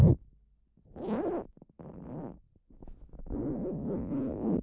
Sound effects > Objects / House appliances
OBJZipr-Contact Mic Zipper of cello case SoAM Sound of Solid and Gaseous Pt 1 Objects
There is one sound of my first test field recording Library "Sound of Solid and Gaseous Pt.1" with Zoom H4e and Contact mic by IO Audio. Wish it will be useful! Record_by_Sound_of_Any_Motion SoAM